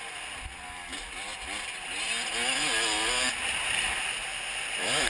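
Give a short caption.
Yamaha YZ250 single-cylinder two-stroke motocross engine revving up and down again and again as the rider works the throttle.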